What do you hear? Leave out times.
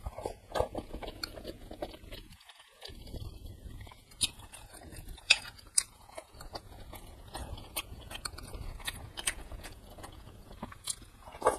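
Close-up chewing of a mouthful of beef meatball and noodles, wet mouth sounds, with short sharp clicks of a metal spoon and fork against the bowl.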